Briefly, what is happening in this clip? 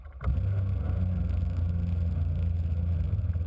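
Radio-controlled model powerboat's engine, heard up close from its deck.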